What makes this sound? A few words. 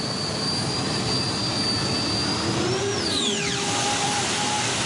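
pulling tractor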